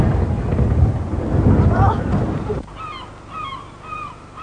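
The low rumble left by a ceremonial cannon shot, fading away over about three seconds. After a sudden cut, a bird calls again and again, about two arched, honking calls a second.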